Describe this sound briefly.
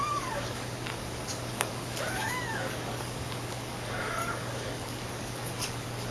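Three-and-a-half-week-old kittens mewing while they play-wrestle.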